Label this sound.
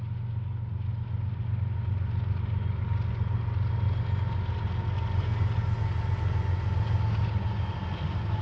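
siren, train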